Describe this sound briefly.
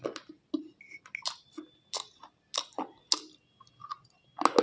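Slate pencils coated in a paste of crushed clay and water being bitten and chewed.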